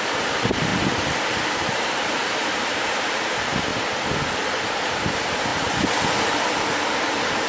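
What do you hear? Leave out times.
Steady rushing of sea surf breaking and washing in, with scattered low thumps of wind buffeting the microphone.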